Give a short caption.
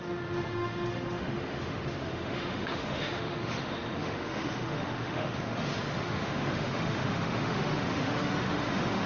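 Road traffic noise from a passing vehicle, building slowly.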